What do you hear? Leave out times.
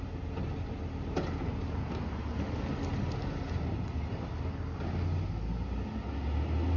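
Garbage truck working down the street.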